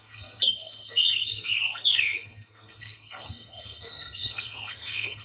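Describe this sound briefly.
A chorus of many songbirds calling and singing at once: dense, overlapping, high-pitched chirps and short trills without a break.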